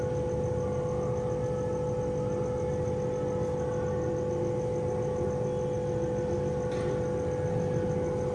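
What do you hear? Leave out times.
A steady, unchanging hum with a fixed pitch, with a few faint light clicks.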